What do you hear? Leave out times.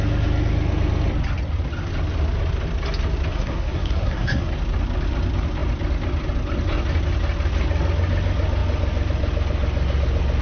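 UTB U445 DT tractor's diesel engine idling steadily with its muffler fitted, heard from the cab.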